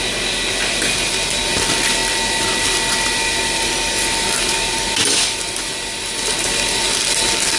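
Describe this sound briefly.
Plastic packaging being handled and crinkled.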